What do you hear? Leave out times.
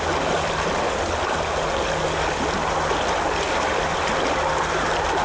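Shallow river current running over a riffle: a steady rush of water.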